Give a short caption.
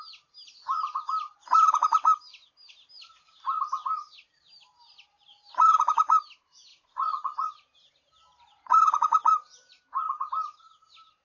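Zebra dove (perkutut) cooing.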